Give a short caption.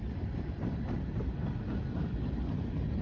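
Empty coal hopper cars of a freight train rolling past close by.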